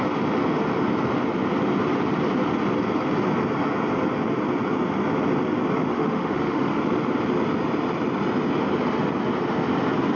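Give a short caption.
Three Primus model 632 pressure blowlamps burning together at full flame: a steady, even rushing of the burners.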